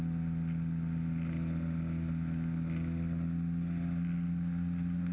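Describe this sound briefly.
Weight-shift ultralight trike's engine and pusher propeller running steadily in cruise flight.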